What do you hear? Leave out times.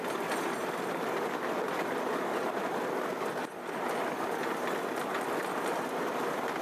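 Diesel freight train passing close by, its locomotives and wheels on the rails making a steady rumble, broken by several brief sudden drops in level.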